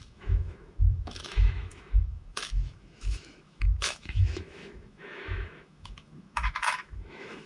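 Coins being set down one after another on a straw-and-cardboard bridge: a scattered series of sharp metallic clicks and soft knocks, with hand-handling rustle between them.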